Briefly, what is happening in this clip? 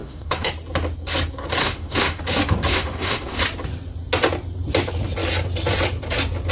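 Hand socket ratchet clicking in runs as it works fasteners in a Jeep Wrangler JK's engine bay.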